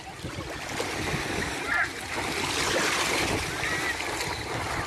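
Wind and small waves on the open water of a bay, a steady rushing wash with wind buffeting the microphone. A brief distant voice calls out once about two seconds in.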